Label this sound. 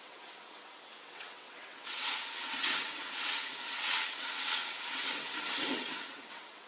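paper slips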